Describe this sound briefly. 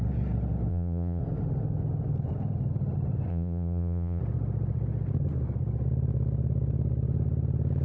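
Parallel-twin motorcycle engine running at a steady pitch while riding, heard raw without wind noise.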